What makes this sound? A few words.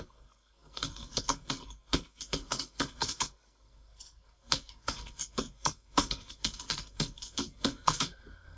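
keyboard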